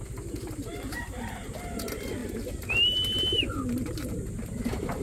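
A flock of racing pigeons cooing over one another in a steady murmur. A little past two and a half seconds in, a single short high whistle-like tone stands out above them.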